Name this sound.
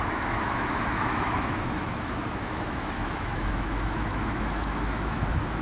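road traffic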